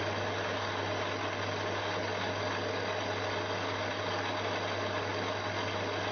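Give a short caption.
Milling machine running steadily with its spindle turning a small cutter.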